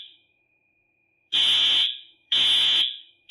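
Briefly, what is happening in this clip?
Fire alarm sounding the temporal-three evacuation pattern.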